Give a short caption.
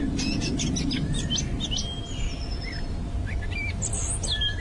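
Wild birds singing and calling.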